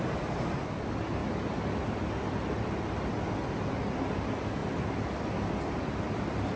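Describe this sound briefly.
Steady rumbling background noise with a faint low hum and no distinct events: the room tone of a large hall, picked up on a phone microphone.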